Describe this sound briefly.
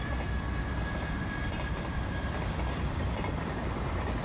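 A long container freight train hauled by an EH500 electric locomotive runs past on the rails with a dense, steady rolling rumble.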